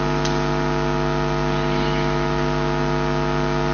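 Steady electrical mains hum with a buzzy stack of overtones, and a faint click about half a second in.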